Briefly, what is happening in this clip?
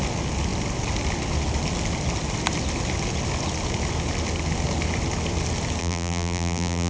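Steady outdoor background noise.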